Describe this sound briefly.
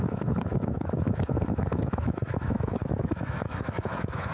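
A moving vehicle, heard from inside: a steady low road and engine rumble with many small knocks and rattles all through.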